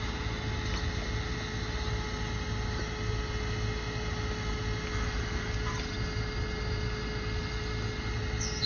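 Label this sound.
hum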